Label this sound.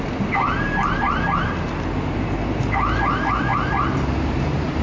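car alarm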